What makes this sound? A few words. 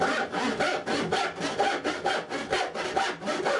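hand saw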